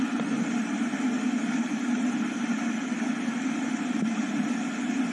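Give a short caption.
Steady, muffled rush of river rapids around a kayak.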